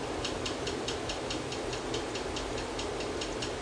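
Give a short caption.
Encino portable MP3 CD player's optical pickup mechanism ticking as it searches and reads the disc for a newly selected track.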